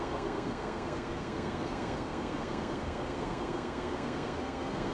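Steady rushing noise of airflow and engines heard inside an Airbus A330 cockpit on final approach.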